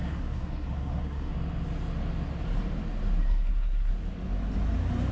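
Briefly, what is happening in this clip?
ADL Enviro400 double-decker bus's diesel engine idling steadily.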